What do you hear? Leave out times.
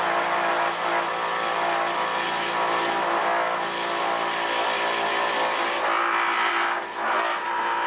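Electric juicer running under load, its motor whining steadily as spinach is pushed down the feed chute and shredded.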